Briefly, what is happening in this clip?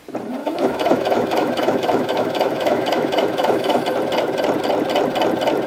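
Brother Innov-is A65 sewing machine stitching a straight stitch through eight layers of folded denim with a jeans needle. It runs steadily and sews through without trouble.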